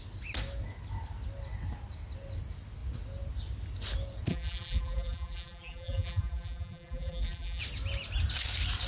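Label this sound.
knock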